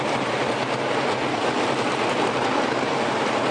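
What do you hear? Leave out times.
A pack of dirt modified race cars running past together in formation. The many engines blend into one dense, steady rumble.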